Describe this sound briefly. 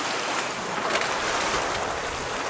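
Water rushing along the hull of a sailboat under way, swelling and easing with the waves, with a few sharp slaps of water against the hull.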